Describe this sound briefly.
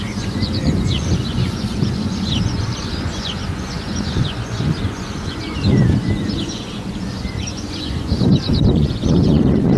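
Small songbirds chirping and singing in the surrounding trees, many short quick notes overlapping.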